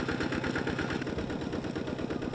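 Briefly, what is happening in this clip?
Single-cylinder diesel engine of a two-wheel walking tractor running steadily under load, pulling a disc plow through wet paddy soil.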